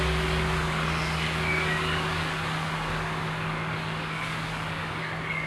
Schiltach, Deutschland - Schiltach, church, evening bells
At the evangelic church of the town in the evening. First the distant sound of the catholic church then the 20:00 evening bells of this church.
soundmap d - social ambiences and topographic feld recordings
Schiltach, Germany, 20 May, 20:00